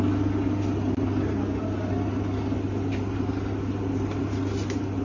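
Continuous band sealer running idle, a steady electric motor hum with a few faint light clicks.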